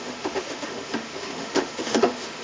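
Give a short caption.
Small screw being turned by hand with a screwdriver into wood to start a pilot hole.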